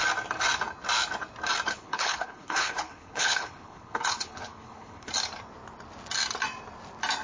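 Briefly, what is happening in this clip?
Socket ratchet wrench clicking in long runs of quick, even clicks while a bolt is turned.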